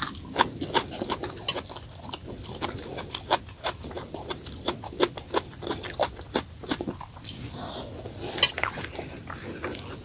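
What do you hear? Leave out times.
Close-up eating sounds: wet chewing and mouth clicks of a mouthful of fish curry and steamed rice, mixed with the soft squish of rice being kneaded by hand on a steel plate. The sound is a dense run of small irregular clicks and crackles.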